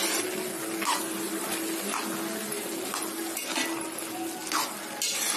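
Grated carrots cooking down in ghee and milk in a metal kadhai: a steady sizzle as the milk is reduced, with the stirring spoon scraping against the pan about once a second.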